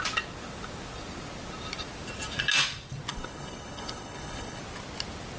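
Light clicks and taps from hands handling an opened external hard drive's case, circuit board and cable, with one brief, louder clack a little under two and a half seconds in.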